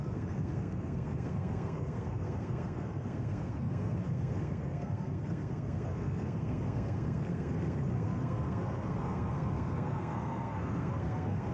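Continuous loud rumble of a daytime temple fireworks barrage, the blasts merging into a steady roar that grows a little louder about eight seconds in.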